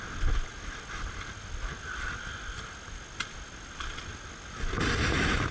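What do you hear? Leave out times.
Footsteps of hikers in motocross boots on a rocky, leaf-strewn trail, with irregular thumps and rubbing of the worn camera as its wearer walks.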